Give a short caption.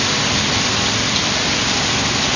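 Rainstorm: rain pouring down in a steady, unbroken hiss.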